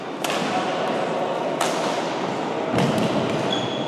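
Badminton rackets striking a shuttlecock during a doubles rally, four sharp hits about every second and a quarter, echoing in a large sports hall.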